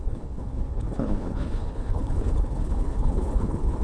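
Motorcycle riding at road speed: wind rushes and rumbles over the microphone, with the bike's engine running underneath. An oncoming lorry goes past about a second in.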